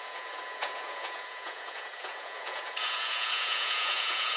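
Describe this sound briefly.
Metalworking sounds at a milling machine while a piston is being set up on its rotary table: a faint steady whine throughout, with scattered clicks and knocks of tools and clamps.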